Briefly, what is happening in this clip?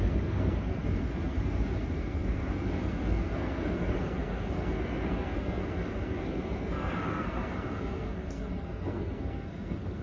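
Keikyu 1500 series electric train with Toyo GTO-VVVF traction equipment, heard from inside a passenger car while running: a steady low rumble of wheels and running gear.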